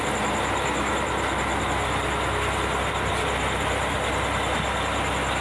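Diesel bus engines idling close by: a steady drone with a low hum.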